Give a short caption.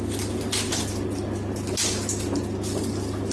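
Dry onion skins crackling and rustling as onions are peeled by hand, in short irregular crackles and taps.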